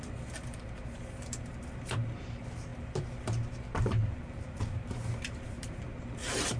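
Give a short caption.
Trading cards and their packaging being handled at a table: irregular clicks, taps and short rustles as cards are slid, stacked and sorted, over a steady low hum.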